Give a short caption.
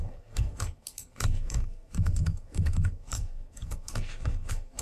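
Computer keyboard being typed on: quick, irregular key clicks in short runs, as the closing heading tags in an HTML file are edited.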